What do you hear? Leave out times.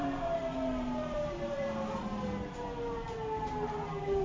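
JR Central 373 series electric train's traction motors whining, heard from the deck of the motor car.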